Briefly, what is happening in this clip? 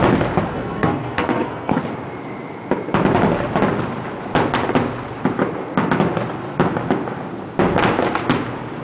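Aerial firework shells bursting in quick succession.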